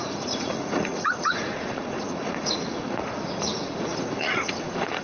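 Outdoor ambience: a steady hiss with scattered light clicks and taps, and two quick rising bird chirps about a second in.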